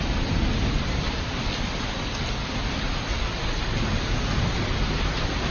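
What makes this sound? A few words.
rain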